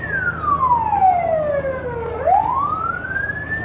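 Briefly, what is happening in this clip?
Emergency vehicle siren wailing.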